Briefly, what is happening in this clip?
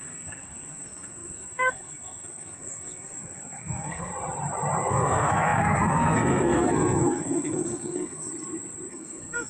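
A vehicle passing by.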